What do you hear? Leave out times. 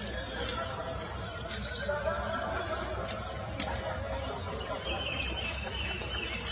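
Birds calling.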